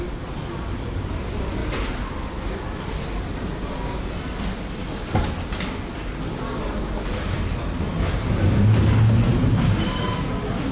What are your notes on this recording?
shopping center in the afternoon, project: : resonanzen - neanderland - social ambiences/ listen to the people - in & outdoor nearfield recordings1